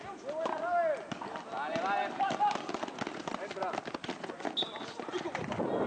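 Basketball players calling out to each other during play, two louder shouts in the first half, with many short knocks from feet and ball on the court.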